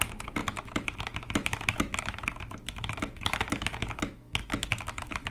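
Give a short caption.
Fast touch-typing on an Epomaker TH66 60% mechanical keyboard with lubed Gateron Pro Brown tactile switches: a dense, continuous stream of keystrokes with a few brief pauses.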